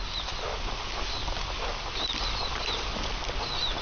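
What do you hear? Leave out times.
Steady low rumble of wind on the microphone outdoors, with scattered light clicks and rustles.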